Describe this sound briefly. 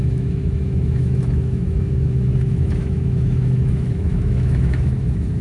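Airliner cabin noise while taxiing, heard from inside the cabin.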